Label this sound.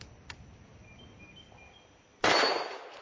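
pistol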